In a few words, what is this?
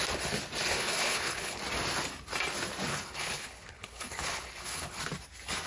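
packing paper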